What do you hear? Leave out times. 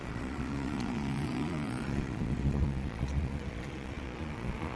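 City street traffic with wind buffeting the microphone.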